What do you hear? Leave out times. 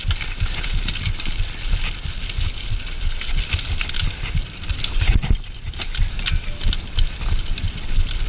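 A 2013 Giant Reign 2 mountain bike ridden fast down a dirt singletrack, heard from a chest-mounted camera: tyres crunching and hissing over the dirt, the frame and chain rattling over bumps, and wind buffeting the microphone.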